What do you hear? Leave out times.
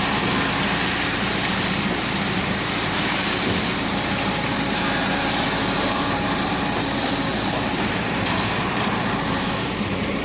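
JCB backhoe loader's diesel engine running steadily as the backhoe digs.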